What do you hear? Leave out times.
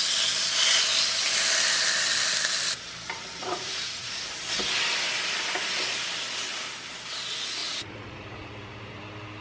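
Salmon fillets sizzling as they fry in a hot pan.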